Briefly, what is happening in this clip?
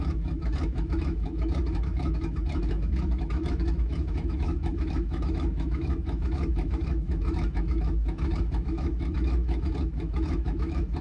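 Speedboat's inboard engine idling steadily while flushed with fresh water from a garden hose feeding the stern drive, run out of the water to rinse out salt water.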